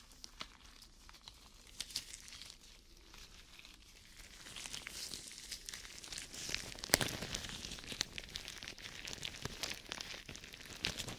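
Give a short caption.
Rubber gloves rubbing and crinkling close to a binaural microphone: gloved hands rubbing together and over the mic's silicone ears, a close crackly rustle with many sharp little snaps.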